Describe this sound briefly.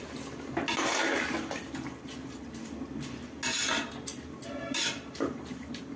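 Metal spoon scraping and clinking against the side and bottom of a metal pot while stirring soaked basmati rice into wet chicken gravy, in a string of irregular strokes.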